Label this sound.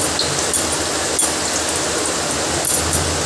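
deep frying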